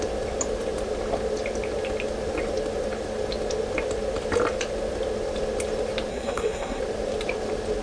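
A man gulping water from a tipped-up glass bottle: soft swallowing sounds and small mouth clicks over a steady low room hum.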